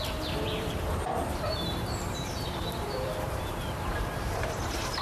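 Small birds chirping, busier near the end, with one sharp metallic clank a little under one and a half seconds in as the sheet-metal door of a barrel wood-burning stove is opened.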